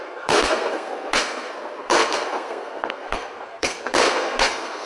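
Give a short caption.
Aerial fireworks bursting in the sky.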